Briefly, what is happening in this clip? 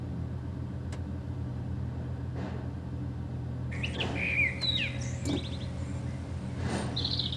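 Mobile crane's diesel engine idling with a steady low rumble.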